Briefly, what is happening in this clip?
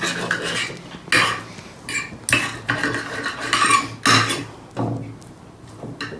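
Knife and fork clicking and scraping on a plate as raw steak is cut into pieces.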